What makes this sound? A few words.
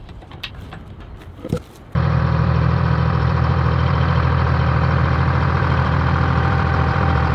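backhoe engine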